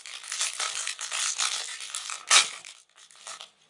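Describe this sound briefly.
Foil trading-card pack being torn open and crinkled by hand, in two long stretches of crackling.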